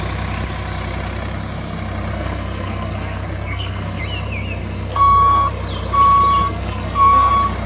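Steady low tractor-engine hum with faint bird chirps. From about five seconds in, a loud reversing alarm beeps about once a second, signalling the tractor backing up.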